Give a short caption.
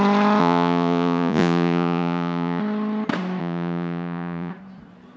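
Turbocharged TFSI engine of a VW Golf Mk2 hillclimb race car accelerating hard through the gears, its pitch climbing in each gear and dropping at each upshift. Sharp backfire bangs come on several upshifts.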